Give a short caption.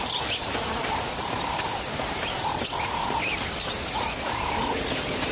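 Bush ambience.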